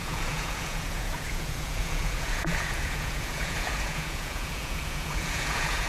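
Low rumble of wind on the microphone over a faint steady hiss, with one sharp click about two and a half seconds in.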